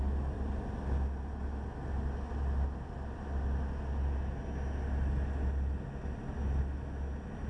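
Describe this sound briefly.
Fireboat under way: a steady low rumble of its engines and the churning wake, with a hiss of rushing water. The deepest part of the rumble swells and drops irregularly.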